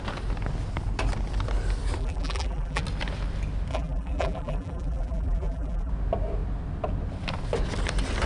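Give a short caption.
Marker and long ruler working against a whiteboard: scattered light clicks, taps and short squeaks of the marker being pressed to the board and the ruler set against it. A low steady hum runs underneath.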